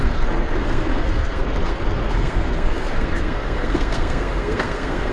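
Bell AH-1S Cobra helicopter's turboshaft engine running with its main rotor turning slowly, a loud steady rush with a deep rumble.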